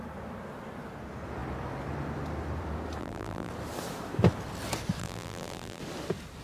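Rustling and handling noise with a few short knocks, the loudest about four seconds in, as someone climbs into a car's passenger seat.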